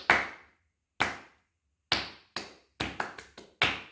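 Hand claps playing a rhythm pattern: single claps spaced apart, a quick run of four claps about three seconds in, then single claps again.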